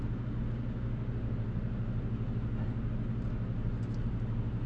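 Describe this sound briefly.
Steady low hum of a running machine.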